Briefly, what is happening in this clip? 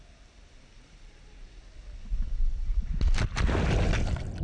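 A person plunging into deep cenote water with the camera in hand.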